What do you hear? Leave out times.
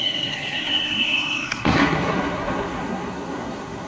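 Aerial firework shells bursting.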